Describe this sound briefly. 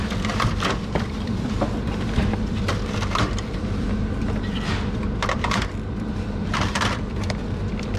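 Starbucks iced coffee drinks being stocked onto the shelves of a store drinks fridge: frequent irregular knocks and taps as containers are set down and pushed into place, over a steady low hum.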